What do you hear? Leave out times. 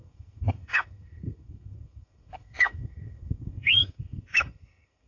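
Grey francolin calling.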